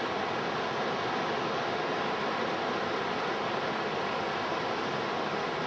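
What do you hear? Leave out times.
Steady, loud rush of river whitewater pouring through a standing wave in the rapids.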